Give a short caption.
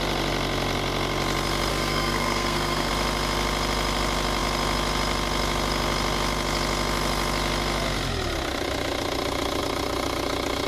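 Ford Mondeo 2.0 TDDI diesel engine running, heard close to its front pulleys.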